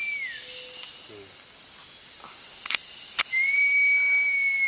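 A long, steady, high whistle, held about a second and a half and sliding down at its end, sounds twice: once at the start and again from about three and a half seconds in. Two sharp clicks come just before the second whistle.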